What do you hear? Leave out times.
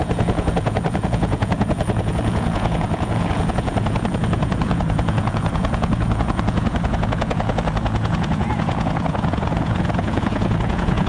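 Bell UH-1 Huey helicopter running close by, its rotor blades beating rapidly and steadily over the engine.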